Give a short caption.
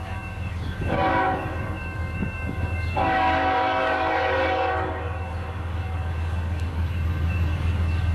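Horn of an Iowa Interstate GE ES44AC diesel locomotive sounding a series of blasts, long and short.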